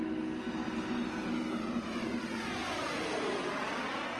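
Engines of a radio-controlled B-2 Spirit flying-wing model as it flies past. A steady hum gives way about three seconds in to a sweeping whoosh as the model passes close.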